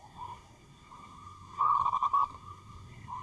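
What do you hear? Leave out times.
Zebra dove (perkutut) singing.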